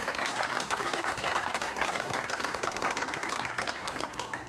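Audience applauding: many hands clapping fast and irregularly, stopping fairly suddenly near the end.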